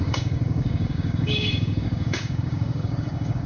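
Diesel engine of a Mitsubishi dump truck idling with a steady low throb. Two sharp knocks stand out, about two seconds apart.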